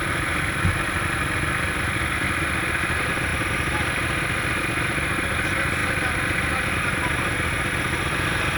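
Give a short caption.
Quad bike (ATV) engine idling steadily, heard through a microphone on the machine itself.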